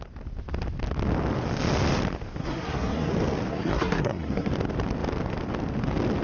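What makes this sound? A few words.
wind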